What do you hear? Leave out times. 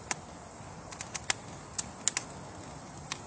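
Twig-bundle campfire of damp wood crackling, with many irregular sharp pops, as it catches and the flames build.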